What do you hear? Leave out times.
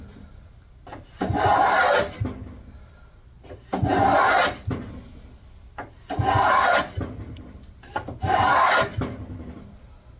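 Ohio Tool No. 28 wooden plough plane cutting a groove in a board.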